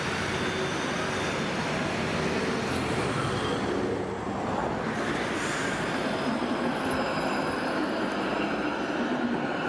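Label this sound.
fire engine siren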